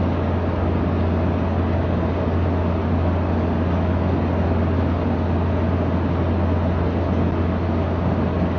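Steady fan noise: an even hiss with a strong low hum underneath, unchanging throughout.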